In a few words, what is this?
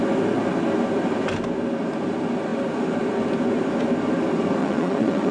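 machine noise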